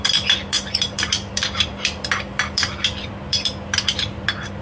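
A quick, irregular run of sharp clinks and taps of crockery, a small dish knocking and scraping against a ceramic bowl as thick sauce is emptied out of it. The clinks stop about four and a half seconds in.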